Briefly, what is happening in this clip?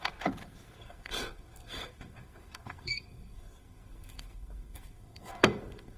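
Scattered light knocks, clicks and rattles as an aluminium grade rod is handled, raised and set against the wooden ledger board.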